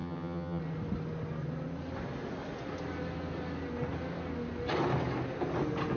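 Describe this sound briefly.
Cat 320 hydraulic excavator's diesel engine running steadily under load as it digs and swings.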